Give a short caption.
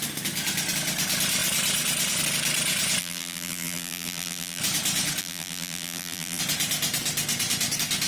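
Suzuki X3 motorcycle engine running through an aftermarket chrome silencer, held steady for most of the time.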